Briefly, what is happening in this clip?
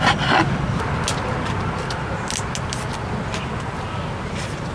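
Cleaver chopping raw beef on a wooden board.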